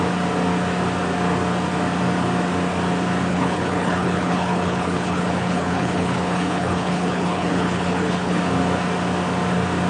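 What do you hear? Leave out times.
Steady room tone: a constant low hum with a fainter higher tone over an even hiss, with no change throughout.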